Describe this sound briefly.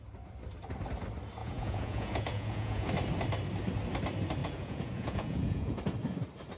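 A red Anpanman-livery JR 2700-series diesel express train passing close by, its wheels clattering over the rail joints.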